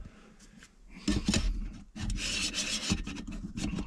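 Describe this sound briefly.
Camp-stove cookware being handled: hot water poured from the stove pot into a mug, with clinks, scrapes and rubbing of the pot, mug and lids.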